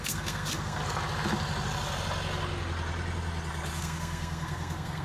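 An engine running steadily at idle, a low fluttering hum, with a few sharp clicks on top, one shortly after the start and one near the end.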